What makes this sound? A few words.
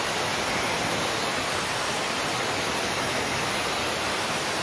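hiss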